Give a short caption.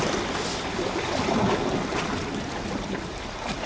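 Wind on the microphone and small waves washing against the shore rocks: a steady wash of noise with faint irregular splashes.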